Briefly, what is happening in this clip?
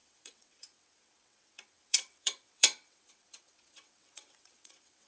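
Screwdriver loosening the small screws on the base of a Zalman CNPS10X Optima CPU cooler, making scattered light metallic clicks and ticks.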